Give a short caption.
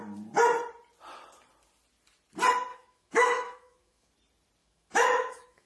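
Long-coated German Shepherd puppy barking.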